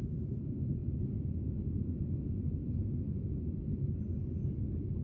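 Steady low rumble of an Airbus A321-231's IAE V2500 turbofan engines and rushing airflow heard inside the passenger cabin as the airliner climbs after takeoff.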